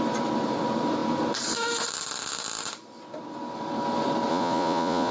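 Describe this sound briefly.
MIG welder with 0.023-inch wire laying a single spot weld through a hole in a thin sheet-metal patch panel.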